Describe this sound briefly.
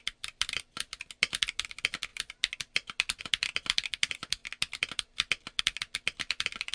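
Continuous typing on a Keychron Q1 V2 mechanical keyboard with an FR4 plate and PE foam, Akko Lavender Purple tactile switches and doubleshot PBT Cherry-profile keycaps. A dense run of keystrokes broken by a few brief pauses.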